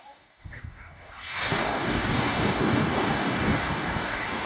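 Surf on a sandy beach: after a brief lull, a wave breaks about one and a half seconds in and its foam rushes loudly up the shore.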